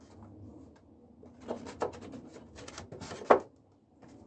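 Handling noise and a few light knocks as tools and polystyrene are moved about on the layout's baseboard, with one sharper knock about three and a half seconds in.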